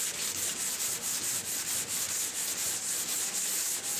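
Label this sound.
air hammer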